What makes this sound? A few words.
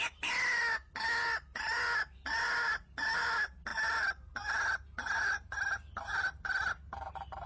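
waterhen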